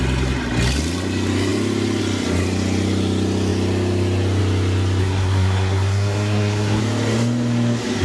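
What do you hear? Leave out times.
Mitsubishi 6D17 inline-six diesel engine running on its first start, described as a beautiful little runner.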